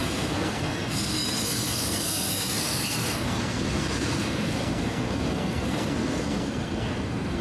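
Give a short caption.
Double-stack intermodal well cars rolling past.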